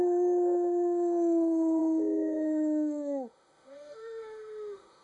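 A dog howling: one long, steady howl that sags slightly in pitch and ends about three seconds in, followed by a shorter, quieter howl.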